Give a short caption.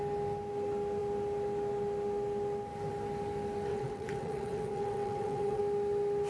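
Bosch table saw running with a steady whine.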